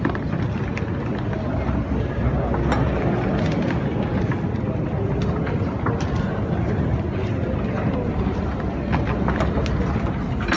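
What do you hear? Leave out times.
Indistinct background chatter of many voices, with a few sharp clicks as table-football figures are flicked against the ball.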